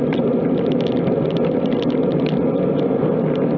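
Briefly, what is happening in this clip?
Steady rush of wind and tyre noise on a camera mounted on a moving road bike, with many faint scattered ticks.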